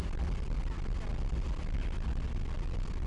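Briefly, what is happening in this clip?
Loud, steady low rumble inside an Airbus A380 passenger cabin: engine and airflow noise heard from a seat.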